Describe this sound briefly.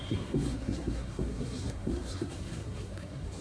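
Marker pen writing on a whiteboard: short irregular scratchy strokes.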